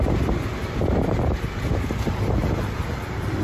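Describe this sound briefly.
Road noise from a moving vehicle, with wind buffeting the microphone in irregular gusts over a steady low rumble.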